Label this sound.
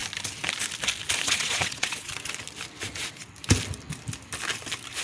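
paper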